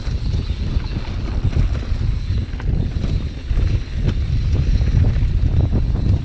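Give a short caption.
Wind buffeting the microphone of a mountain bike's on-board camera as it rides, with scattered clicks and rattles from the bike over rough trail.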